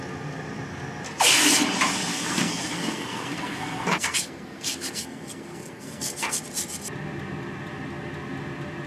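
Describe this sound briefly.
Vacuum pump of the Fuser500 casting system running with a steady hum.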